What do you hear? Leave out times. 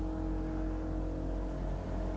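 Boat engine running at speed with the hull underway.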